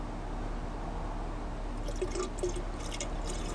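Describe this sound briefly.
Green coolant glugging as it is poured from a plastic jug into a Porsche Boxster 986's coolant reservoir, topping up the cooling system after the air has been bled.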